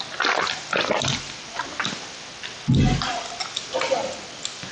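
A man drinking black tea with milk from a mug: a few short, faint sips and swallows, the loudest about three seconds in.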